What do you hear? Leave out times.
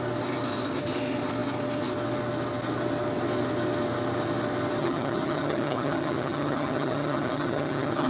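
Benchtop drill press motor running with a steady hum while a bit bores 5/8-inch holes into plywood.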